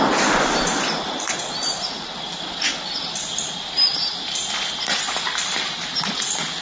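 The rumbling echo of a gunshot dying away through the woods, then near quiet with a few faint, sharp snaps and a faint steady high tone.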